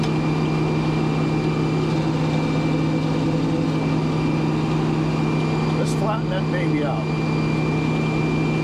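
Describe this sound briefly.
A sawmill's engine running steadily at constant speed, with a thin steady high whine over its note.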